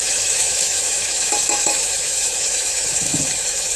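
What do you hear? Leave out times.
Onions and spices frying in hot oil in a pressure cooker: a steady sizzle that slowly dies down, with a few light taps of a utensil against the pot.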